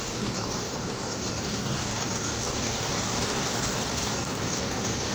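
A car engine idling steadily, heard from inside the cabin, under a steady hiss of heavy rain on the windscreen and body.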